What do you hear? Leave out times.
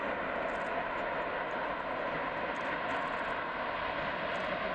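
Antonov An-225 Mriya's six turbofan engines giving a loud, steady rushing roar as the jet rolls out on the runway after touchdown.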